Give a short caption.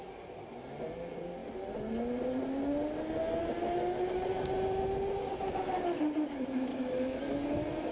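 Indoor electric go-kart's motor whining under acceleration.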